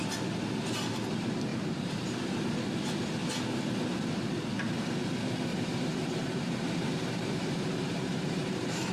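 Truck being driven slowly, heard from inside the cab: a steady low engine and road hum, with a few faint clicks.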